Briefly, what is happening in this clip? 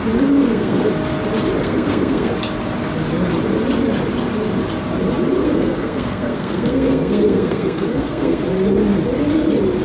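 Buchón Gaditano pouter pigeons cooing: a steady, continuous run of repeated rising-and-falling coos.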